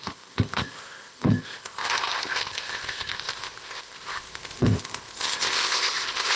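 Stone mortar and pestle clicking as dried piri piri chillies are crushed, with a heavy knock about one and a half seconds in. Then a plastic zip-lock bag crinkles as the crushed chillies are tipped into it, with another knock about five seconds in.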